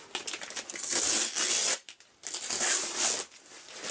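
Packing tape being peeled off a parcel, with the wrapping crinkling: two drawn-out tearing sounds about a second long, a second or so apart, with lighter rustling around them.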